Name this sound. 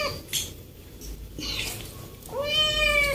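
cat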